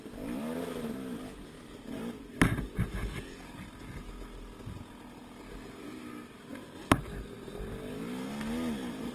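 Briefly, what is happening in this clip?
KTM off-road dirt bike engine being ridden on and off the throttle, its pitch rising and falling again and again. Sharp knocks and clatter come now and then.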